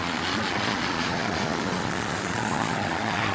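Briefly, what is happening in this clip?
City street traffic: cars and other motor vehicles running and passing, a steady wash of road noise under a low engine hum.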